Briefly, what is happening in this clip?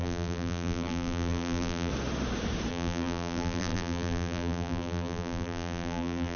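Steady rain and wet city street noise, an even hiss, with a faint low hum that comes and goes.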